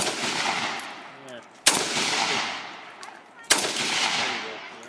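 Galil rifle in .223 fired three times, about two seconds apart, each shot followed by a long echo that dies away slowly.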